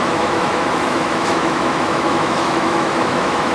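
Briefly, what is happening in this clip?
Rubber-tyred Montréal Métro train running between stations, heard from inside the car: a steady rumble with several held tones over it.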